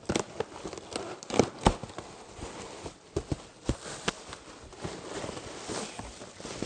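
Cardboard shipping box being opened by hand: packing tape pulled off and flaps rustling, then plastic air-cushion packing crinkling as it is lifted out, with many irregular clicks and rustles.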